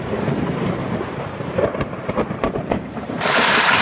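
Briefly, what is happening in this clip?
Thunderstorm: thunder rumbling.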